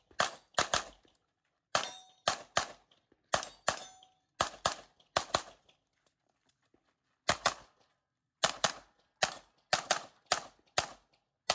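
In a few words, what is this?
pistol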